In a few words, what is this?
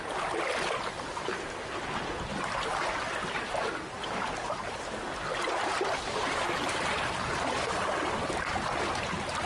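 sea waves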